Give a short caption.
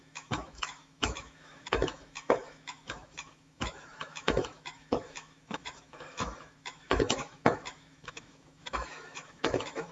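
A metronome ticking steadily to set the stepping pace, mixed with sneaker footfalls stepping up onto and down off a wooden bench.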